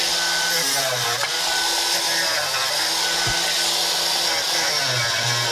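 Angle grinder running continuously as it grinds metal clamped in a vise. Its motor whine shifts in pitch a few times as the disc is pressed into the work, over a steady grinding hiss.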